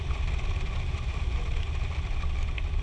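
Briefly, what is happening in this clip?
Gusty storm wind buffeting the microphone of a vehicle-mounted camera as a low, uneven rumble over a steady faint hum.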